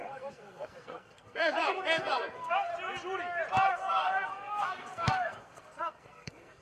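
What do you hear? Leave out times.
Men's voices shouting and calling out across an open football pitch during play, in bursts with short lulls, with a few sharp knocks of the ball being kicked.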